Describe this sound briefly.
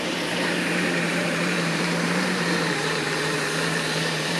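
Crawler excavator's diesel engine running steadily with a loud, even hum.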